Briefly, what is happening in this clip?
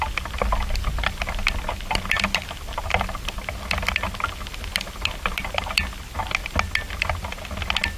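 Irregular sharp taps of raindrops hitting the camera and its microphone, some much louder than others, over light rain patter.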